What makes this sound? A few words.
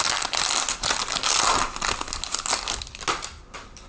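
card pack wrapper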